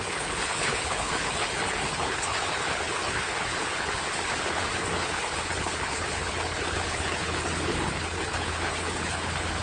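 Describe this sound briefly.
Heavy rain falling steadily, an even hiss with scattered drop patter.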